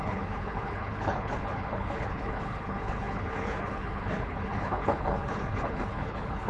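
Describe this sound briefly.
Class 458/5 electric multiple unit running at speed, heard inside its motor coach: a steady rumble of wheels on rail with a faint steady tone over it. A couple of sharper knocks stand out.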